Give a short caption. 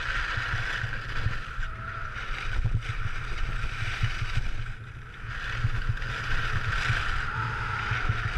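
Skis scraping and carving over groomed snow through a run of turns.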